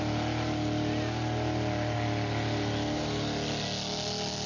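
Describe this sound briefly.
Big mud truck engine running hard at high revs as the truck drives through a mud pit, holding a fairly steady pitch with a few small shifts.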